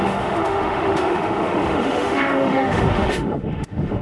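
Airport apron noise: jet airliner engines running as an aircraft taxis, with indistinct voices of people nearby. The sound changes abruptly and gets quieter about three and a half seconds in.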